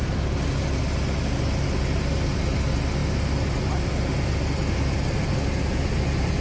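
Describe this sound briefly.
Airbus H125 (AS350 B3 Écureuil) helicopter in flight, heard from inside the cabin: a loud, steady drone from the main rotor and the Arriel 2B turbine, with a deep low hum and a constant rushing noise over it.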